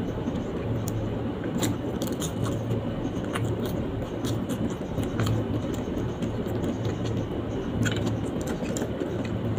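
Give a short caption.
Close-miked eating by hand.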